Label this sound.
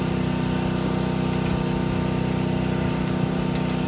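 generator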